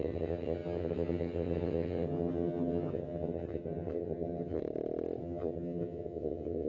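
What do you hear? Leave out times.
Rieju Marathon 125 AC's engine through an open exhaust with no silencer, revving up through the gears on a dirt track. The pitch climbs and drops back again and again with each shift.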